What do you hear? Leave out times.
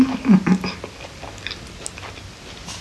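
A person chewing and biting fried potato and honey-glazed chicken, with soft wet mouth clicks and smacks.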